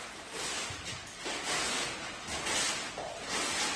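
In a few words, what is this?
plastic bag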